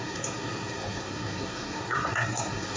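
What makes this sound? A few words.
computer mouse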